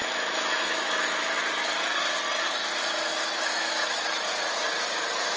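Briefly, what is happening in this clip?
Doll 347 toy live-steam engine running steadily at speed, belt-driving a Bing toy fountain pump; a continuous, even mechanical whir with the fountain's water spraying.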